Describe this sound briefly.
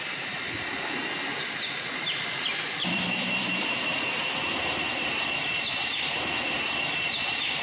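Forest ambience: a steady, high insect drone under repeated short, falling bird chirps.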